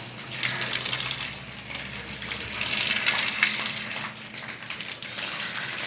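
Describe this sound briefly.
Water spraying and splashing out of an open wall water pipe while a pipe fitting is screwed onto it by hand. The supply from the roof water tank is still on, so it hisses in uneven surges as the flow is partly blocked and released.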